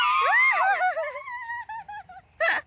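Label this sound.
scream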